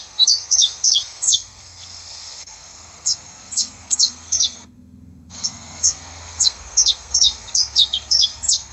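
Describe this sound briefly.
Saffron finch (canário-da-terra) singing.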